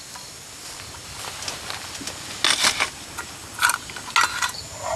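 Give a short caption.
Scattered clinks and knocks of camping cookware being handled: metal cups, a stainless wire basket and pans set down and moved on a wooden rack, a few with a short metallic ring.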